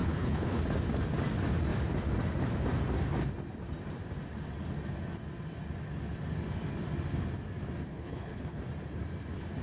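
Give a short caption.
Long train of covered hopper grain cars rolling past close by: a steady rumble of steel wheels on the rails with rapid clickety-clack.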